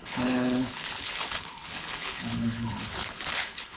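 Plastic and bubble-wrap packaging crinkling and rustling in short, irregular crackles as a boxed inflatable pool is handled and unwrapped.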